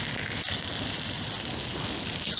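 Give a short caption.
Burger patties sizzling in a Ridgemonkey pan over a wood fire, with scattered crackles and pops from the burning logs.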